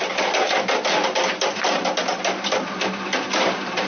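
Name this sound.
toy machine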